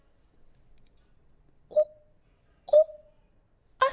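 Two short sharp clicks about a second apart, each trailing a brief ringing tone; the second is louder.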